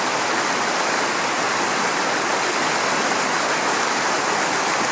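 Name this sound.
river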